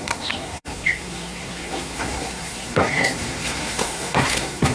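A few sharp taps and clicks as a roll of weatherstripping and a hand work against a metal security screen door, the loudest about two and a half seconds in and two more near the end, over faint bird chirps.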